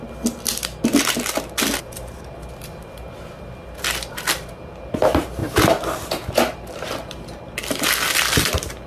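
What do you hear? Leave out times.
Plastic packaging handled by hand: small clear plastic bags of nail-art charms rustle, crinkle and click against each other in irregular bursts.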